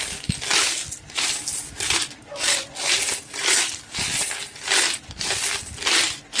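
Coins rattling inside a plastic piggy bank and clinking out through its opened bottom onto a pile of coins, in repeated jingling bursts about once or twice a second as the bank is shaken.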